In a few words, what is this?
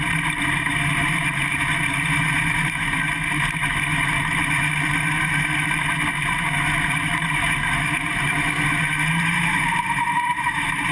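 race car engine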